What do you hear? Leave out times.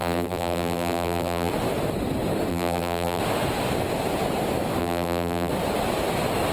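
Wind rush and the electric pusher motor of an Easystar II model plane, heard from its onboard camera in low flight.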